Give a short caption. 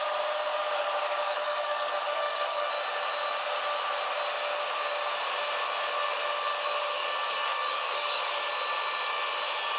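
C-5B Galaxy's General Electric TF39 turbofan engines running on the ground: a steady, loud rush of jet noise with a whine on top.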